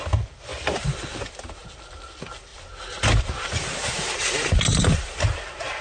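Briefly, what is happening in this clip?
Plastic centre-console trim being pried loose by hand around a manual gear lever.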